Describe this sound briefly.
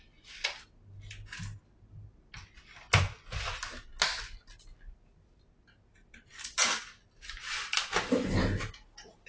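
Handling noises from small phone repair parts: a scatter of sharp clicks, taps and short rustles.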